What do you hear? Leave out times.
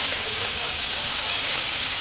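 Chicken rolls sizzling steadily in shallow hot oil in a nonstick frying pan, a continuous high frying hiss, as they are turned over with tongs.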